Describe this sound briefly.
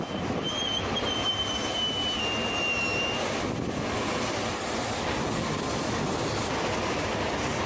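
SEPTA Silverliner IV electric commuter train rolling past, a steady rush of wheels and running gear.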